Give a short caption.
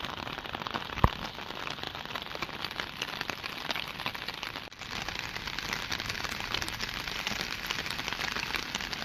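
Steady rain pattering, a dense crackle of drops.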